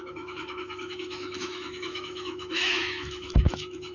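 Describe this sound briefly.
A yellow Labrador dog panting softly over a faint steady hum.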